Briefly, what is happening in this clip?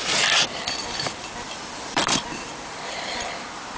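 Handling noise from the cast-iron parts of an antique hand-crank sewing machine.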